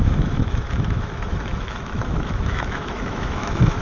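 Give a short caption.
Bicycle and dog-trailer tyres rolling over a gravel path, a steady crunching hiss with scattered small clicks and rattles, over a low rumble of wind on the microphone.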